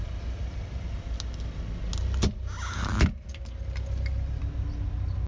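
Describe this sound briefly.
An Audi's tyre rolling slowly over plastic objects (a spray bottle, a red plastic toy, a toy xylophone) and crushing them, with several bursts of crackling and a few sharp snaps over the steady low rumble of the idling engine.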